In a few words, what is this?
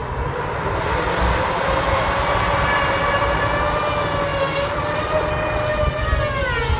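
spinning tires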